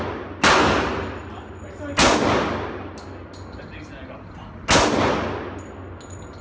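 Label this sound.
pistol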